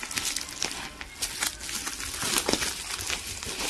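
Plastic courier mailer bag crinkling and crackling in irregular bursts as it is handled and opened.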